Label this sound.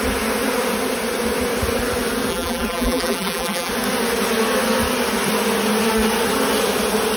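honeybees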